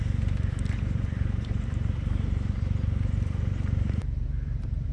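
Vehicle engine and road rumble heard from inside the cabin while driving slowly, a steady low drone. About three-quarters of the way in the lighter hiss above it cuts off suddenly, leaving only the low hum.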